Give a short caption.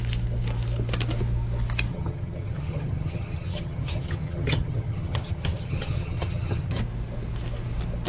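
Trading cards being slid and flipped against one another by hand, a scatter of light clicks and rustles, over a steady low hum.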